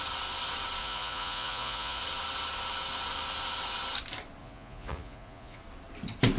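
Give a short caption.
Cordless drill turning a tap to cut threads into a hole in a resin-printed part; the motor runs steadily.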